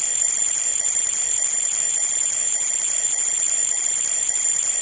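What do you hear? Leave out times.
A loud, steady high-pitched tone, with fainter steady tones lower down beneath it.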